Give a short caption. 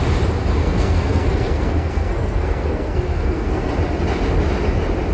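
Inside a moving New York City subway car on the 1 line: the steady low rumble and rattle of the train running on the track.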